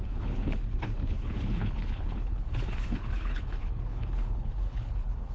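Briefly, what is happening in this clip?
Wind buffeting the microphone over the rolling of a mountain bike's knobby tyres on a gravel and dirt trail.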